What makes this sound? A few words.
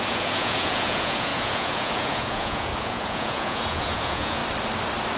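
ambient noise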